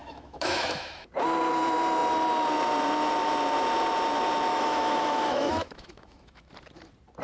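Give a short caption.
Cordless drill boring a bolt hole through a junior dragster's dash panel. Two short trigger pulls.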